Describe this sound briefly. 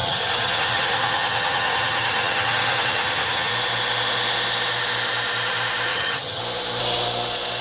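Belt grinder running, its abrasive belt grinding the curved steel blade of a forged drawknife: a steady hiss of metal on the belt over the motor's hum, dipping briefly a few times.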